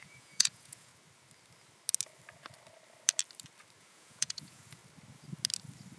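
Blue pearls clicking against one another in a hand and on an open mussel shell: about eight sharp, separate clicks at irregular intervals, with a soft low rustle of handling near the end.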